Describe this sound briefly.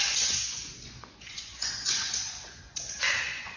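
Irregular small clicks, taps and crackles of sunflower seeds: a monkey picking seeds out of a plastic tray and cracking the shells.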